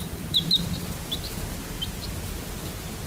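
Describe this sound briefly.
Chabo bantam chicks peeping, many short high cheeps scattered throughout.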